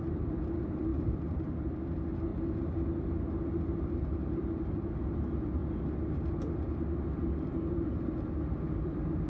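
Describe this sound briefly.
Steady engine and tyre-on-road rumble heard from inside a car cruising on a motorway, unchanging throughout.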